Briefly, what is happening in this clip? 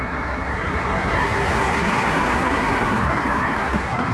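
A car driving past.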